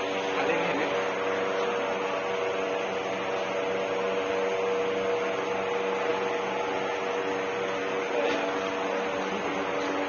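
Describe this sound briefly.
A steady electrical or mechanical hum made of several held tones, unchanging throughout, with faint voices in the background.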